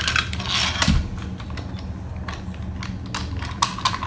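Wooden toy train and wooden track pieces being handled, giving light irregular clicks and taps.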